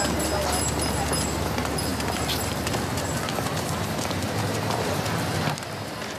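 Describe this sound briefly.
Busy street ambience.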